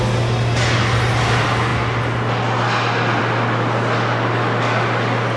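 Ice hockey rink during play: a steady low hum under a noisy hiss that swells a few times.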